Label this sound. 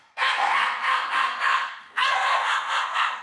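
dog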